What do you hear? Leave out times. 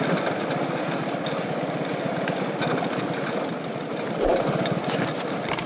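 Steady running of the engine of the vehicle carrying the camera on a road ride.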